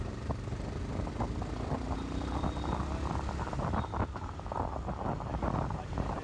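A motorcycle riding along a road: a steady engine and road rumble, with wind buffeting the microphone that gets rougher and crackly about halfway through.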